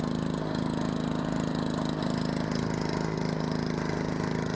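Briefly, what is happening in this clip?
50cc gasoline engine of a large radio-controlled model airplane running steadily on the ground.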